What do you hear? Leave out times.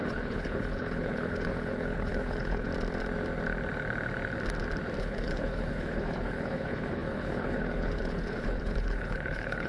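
Enduro motorcycle engine running at a fairly steady speed, heard from on the moving bike, with wind rumbling on the microphone.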